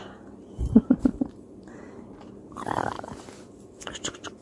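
A kitten play-fighting a person's hand, scuffling and mouthing at it. A few short low vocal sounds come about a second in, and a run of quick scratchy clicks near the end.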